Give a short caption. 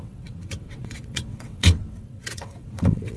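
Irregular metallic clicks and light scrapes of a screwdriver working a retaining ring down the steering column shaft, against the steel lock-plate compression tool. A dozen or so separate clicks.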